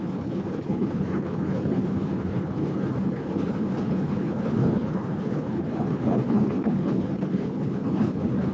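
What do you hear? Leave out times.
Running noise of a Disneyland Mark VII monorail heard from inside its rear car.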